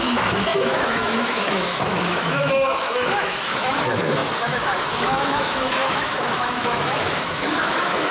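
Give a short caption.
Several electric 1/10-scale RC stadium trucks racing on a track: a steady mix of motor whine and tyre noise, with people's voices talking over it.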